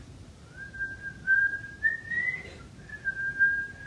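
A man whistling a short tune in imitation of a flute: a few held notes that step up in pitch, a short pause, then one long held note.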